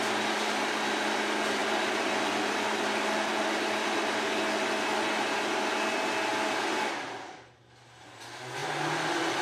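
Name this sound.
blender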